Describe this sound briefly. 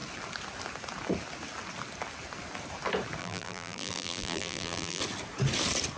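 Aluminium foil wrapping being pulled open and crumpled by hand.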